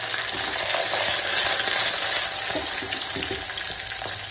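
Peanuts frying in hot oil with a tempering of mustard seeds, curry leaves and green chillies: a steady sizzle with fine crackling, easing off slightly toward the end.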